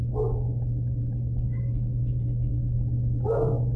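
A pause in speech filled by a steady low electrical hum, with two brief faint voice sounds, about half a second in and near the end.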